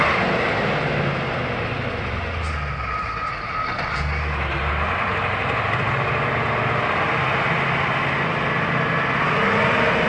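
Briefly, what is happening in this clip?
KAMAZ six-wheel-drive logging truck's diesel engine labouring under load as the truck churns through deep mud, engine speed rising and falling.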